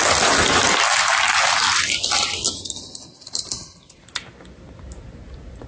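Paper takeout food packaging being handled, crinkling and rustling with many small clicks, dying away about two and a half seconds in, then a couple of single clicks.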